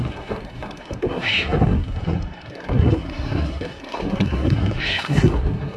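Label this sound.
boat water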